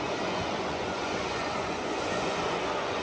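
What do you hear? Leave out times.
LMS Princess Coronation Class four-cylinder Pacific steam locomotive 6233 Duchess of Sutherland passing at speed with its train.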